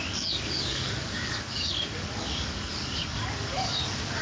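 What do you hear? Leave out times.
Small birds chirping: many short, high chirps scattered irregularly, over a low steady rumble.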